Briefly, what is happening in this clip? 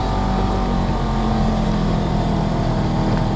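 Polaris RZR 900S side-by-side's parallel-twin engine running under way, heard from inside the cab.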